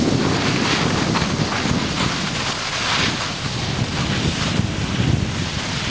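Wind rushing over a camcorder microphone while skiing downhill: a steady noisy rush with a fluctuating low rumble.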